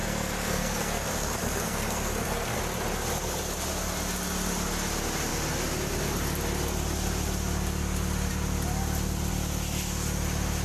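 Mobile grain thresher running steadily while threshing chickpeas: an even mechanical drone with a low hum under a wide rushing noise.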